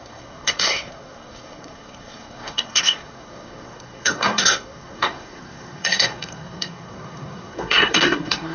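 A metal spoon clinking against an aluminium cooking pot in a few separate knocks, then the aluminium lid clattering onto the pot about seven and a half seconds in.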